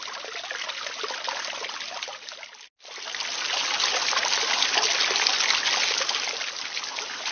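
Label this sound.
water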